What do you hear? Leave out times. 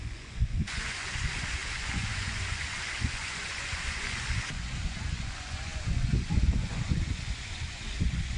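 Tiered stone fountain splashing.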